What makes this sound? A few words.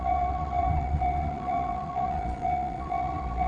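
level crossing bell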